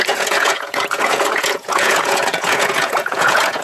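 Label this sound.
snail shells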